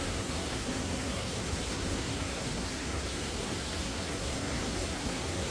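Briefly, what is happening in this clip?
Waterfall.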